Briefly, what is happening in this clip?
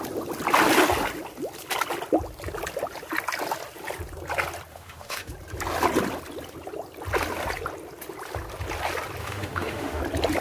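Wading and groping through shallow muddy water: irregular sloshing and splashing.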